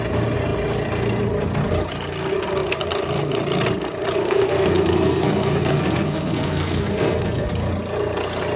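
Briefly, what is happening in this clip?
A few clicks.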